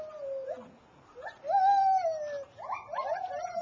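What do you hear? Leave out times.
Gibbons calling: quick rising whoops that run into long held notes which slowly fall in pitch, in about three loud phrases, with a short pause before the last.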